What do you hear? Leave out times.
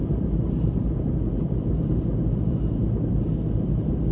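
Boat engine running steadily, a low, even drone on the river.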